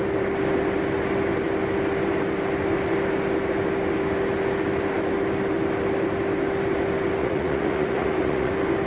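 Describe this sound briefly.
Steady machine hum with a constant mid-pitched tone over a noisy background, unchanging throughout.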